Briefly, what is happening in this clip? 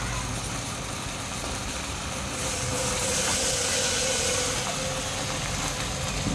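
Fermented snakehead fish fillets deep-frying in a small pan of hot oil, the oil bubbling and sizzling steadily.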